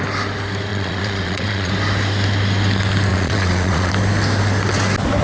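A steady low mechanical hum over a background of street noise, with a few faint clicks; the hum cuts off about four and a half seconds in.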